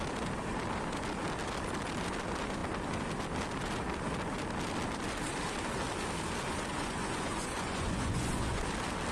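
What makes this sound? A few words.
train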